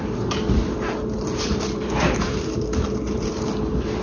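Handheld manual can opener being worked around the rim of a can, giving a few faint, irregular clicks.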